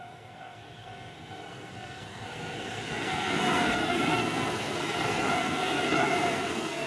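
A Kintetsu 8600-series electric train running past on the rails. Its noise rises to a peak about three and a half to five and a half seconds in, then fades as it moves away.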